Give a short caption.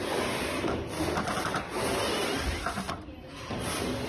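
Cordless drill-driver running in many short bursts, driving screws into a sheet-metal housing, with handling knocks and rattles between bursts.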